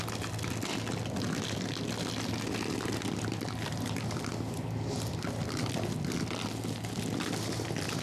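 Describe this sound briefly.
Hands teasing apart the root ball of a potted wisteria: irregular crackling and crumbling of roots and potting soil, over a steady low hum.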